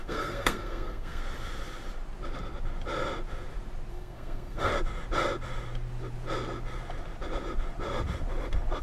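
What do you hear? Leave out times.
A person breathing heavily close to the microphone while walking, with scattered knocks and handling clicks.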